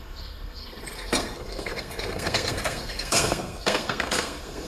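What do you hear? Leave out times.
A few sharp knocks and clinks.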